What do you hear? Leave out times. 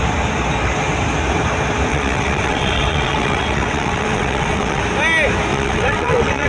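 Steady rumble of road traffic and running engines.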